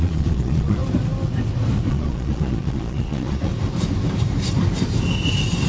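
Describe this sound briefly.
Train running, heard from on board.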